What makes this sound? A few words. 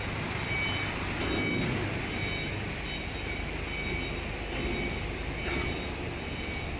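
truck engine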